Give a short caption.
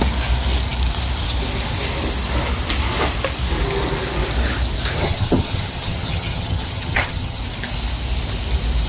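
Charcoal grill with skewered chicken sizzling, with a few faint crackles.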